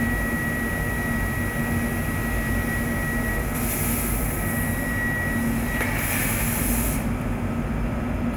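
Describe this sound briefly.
Amada CNC laser cutter running while it cuts plywood parts: a steady machine rumble and hum under a high whine that cuts out and comes back several times, with short bursts of hissing air now and then.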